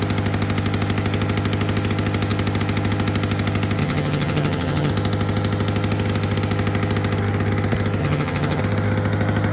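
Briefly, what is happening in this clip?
Victa 160cc two-stroke lawnmower engine pull-started.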